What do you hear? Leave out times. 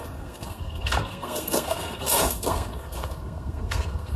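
Knocks and rattles from a mini greenhouse's tubular frame as its tubes are pressed down into their plastic connectors.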